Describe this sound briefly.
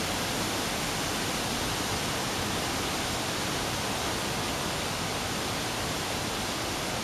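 Steady rushing roar of two discharge jets of water shooting from outlets in the face of a concrete arch dam and crashing into the basin below.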